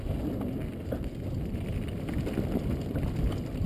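Downhill mountain bike running fast down a rough dirt trail: steady rumble of the tyres on the ground and the bike's rattle, with wind on the helmet-mounted microphone.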